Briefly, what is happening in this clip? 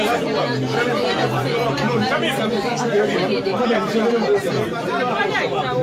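Crowd chatter: many people talking over one another at once, broken by several brief dead silences where the footage is cut.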